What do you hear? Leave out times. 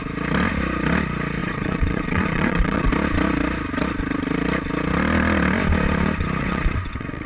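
Dirt bike engine riding a rough dirt trail, revving up and falling back again and again with the throttle.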